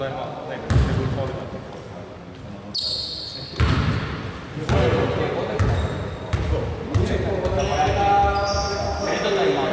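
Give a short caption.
Men talking on a basketball court in a large hall, with a basketball bounced a few times on the wooden floor.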